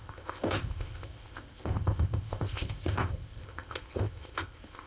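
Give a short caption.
Ratchet wrench clicking in repeated bursts as it turns the central bolt of a flywheel puller, mixed with metal clanks of the puller and tools, while the puller is tightened against a stuck chainsaw flywheel.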